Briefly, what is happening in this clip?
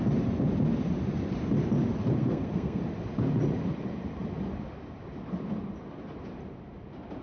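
Sotetsu 8000 series electric train pulling out.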